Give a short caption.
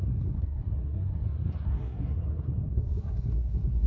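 Steady low rumble of a vehicle driving on the road, engine and tyre noise.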